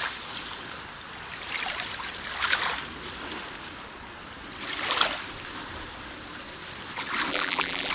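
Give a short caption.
Outdoor wind and water noise.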